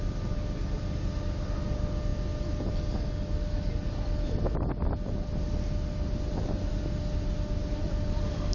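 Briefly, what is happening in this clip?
Ferry's engines running with a steady hum over a low rumble, with wind buffeting the microphone.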